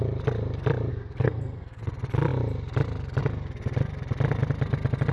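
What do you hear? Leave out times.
A 155 cc motorbike engine being bump-started while the bike rolls.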